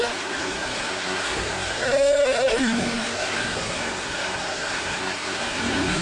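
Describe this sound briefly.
Underwater recording of a bowhead whale calling.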